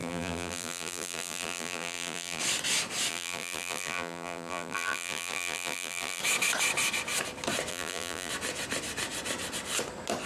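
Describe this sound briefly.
Hand-sanding a nitrocellulose lacquer finish on a wooden clock case with 500-grit sandpaper and a gray abrasive pad: quick back-and-forth scrubbing strokes in runs, with short pauses. It is a scuff-sanding of the sprayed coats before touch-up work.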